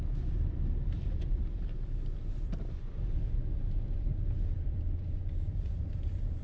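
Steady low rumble of a Nissan Terrano SUV on the move, heard from inside the cabin: engine and tyre noise on the road.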